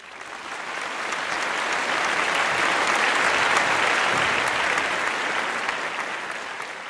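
Audience applause, fading in, holding and then fading out.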